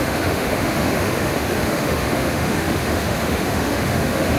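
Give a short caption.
Rushing water of a small mountain river: a steady noise of flowing water.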